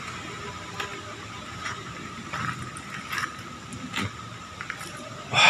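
Footsteps on a littered factory floor: a few soft steps spread out over several seconds, then one louder scuff or crunch near the end.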